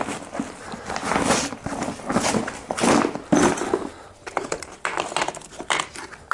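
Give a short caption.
Handling noise from a water-resistant fabric duffel bag and the gear packed in it: irregular rustling and crinkling of the bag material, with scattered light knocks and clicks as items are moved.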